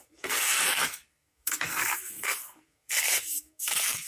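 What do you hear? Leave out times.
Steel trowel scraping wet mortar along a metal bricklaying mortar template on top of a brick course.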